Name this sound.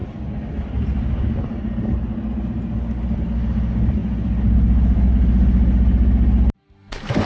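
engine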